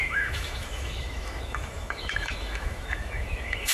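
A crown cap being prised off a glass beer bottle with a knife blade: a few light clicks of metal on metal and glass, then one sharp, louder click near the end as the cap gives.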